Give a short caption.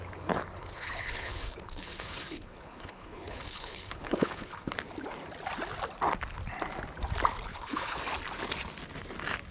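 Spinning reel being cranked in spurts, its gears whirring, as line is wound in on a hooked striped bass. Scattered knocks and clicks of handling between the spurts.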